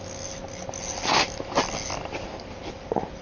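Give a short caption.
A few scattered soft clicks and knocks over a faint steady hum.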